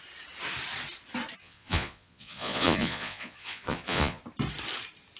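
Plastic packing wrap crinkling and a cardboard box rustling as items are handled and lifted out, in irregular bursts with a few light knocks.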